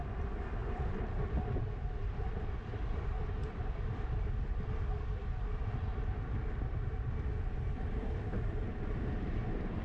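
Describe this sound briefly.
Steady wind rumble on the microphone and road noise while riding a bicycle along a road.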